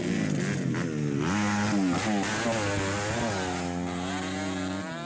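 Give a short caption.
Several motocross dirt bike engines revving hard, their pitches rising and falling with throttle and gear changes, overlapping one another.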